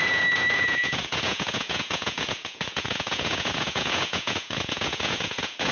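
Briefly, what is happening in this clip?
Ground fountain firework spraying sparks with a dense, loud crackle of many small pops.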